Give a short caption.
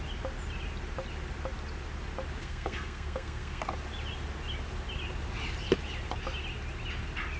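Birds calling: many short high chirps.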